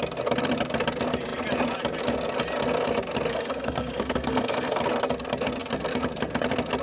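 Sailboat winch ratcheting, a dense run of irregular clicks, as a sheet is worked in, over a steady noisy bed of wind and water.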